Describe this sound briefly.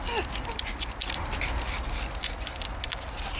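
Cairn terriers play-wrestling on a wooden deck: a run of scuffling and clicking, with short whimpers and yips from the dogs now and then.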